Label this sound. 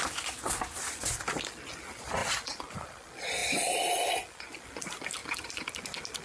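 drinking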